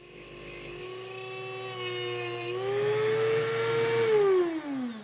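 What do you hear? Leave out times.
Dremel rotary tool with a cut-off wheel grinding a slit into a chainsaw's steel muffler cover: a high whine with a harsh grinding hiss.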